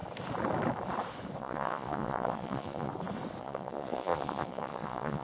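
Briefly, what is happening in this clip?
Wind buffeting the microphone.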